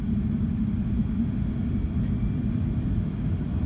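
Steady low rumble and hum inside the cabin of a Boeing 757-200 taxiing after landing, with the engines at idle.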